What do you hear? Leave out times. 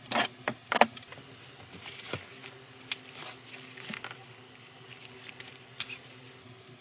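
Hand-tool and handling noise at a craft bench: a few sharp clicks and knocks.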